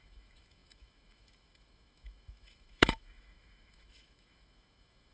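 Climbing rope and gear being handled: faint scattered ticks and handling noise, with one sharp, loud click about two and a half seconds in.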